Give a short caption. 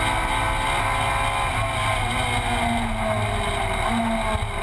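Ferrari 458 Challenge's 4.5-litre V8 racing engine heard from inside the cabin, pulling hard with its note rising through the gears and falling back on braking and downshifts, several times over.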